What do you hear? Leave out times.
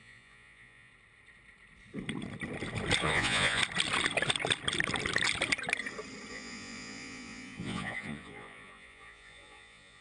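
Scuba diver breathing through a regulator underwater.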